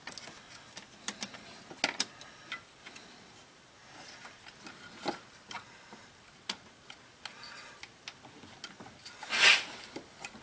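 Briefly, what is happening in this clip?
Scattered light clicks and taps as a replacement distributor housing is handled and worked into place on the cylinder head of a Honda D16Y8 engine.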